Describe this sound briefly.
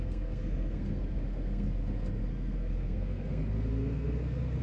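Case Puma 155 tractor's six-cylinder diesel engine running steadily under load while pulling a seedbed cultivator, heard from inside the cab.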